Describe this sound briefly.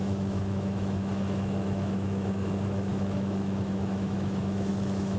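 Ski plane's propeller engine running at a constant pitch: a steady, unchanging low drone.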